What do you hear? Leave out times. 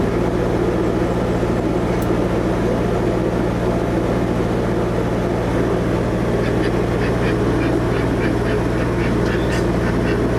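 A narrowboat's diesel engine running steadily under way, a constant low hum.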